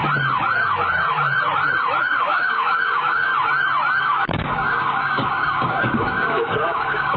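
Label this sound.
police siren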